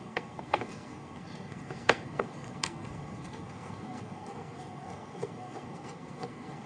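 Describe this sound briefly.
Scattered light clicks and taps of plastic parts of a Hyundai Veloster folding side mirror being handled during disassembly.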